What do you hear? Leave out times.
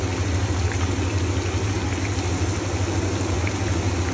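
Lentil patties frying in hot oil in a pan: a steady sizzle with many small crackles, over a low steady hum.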